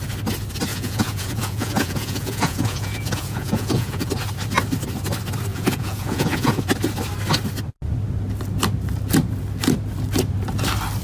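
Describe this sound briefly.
Slime being pressed, stretched and poked by hand, giving rapid runs of sticky clicks and small pops.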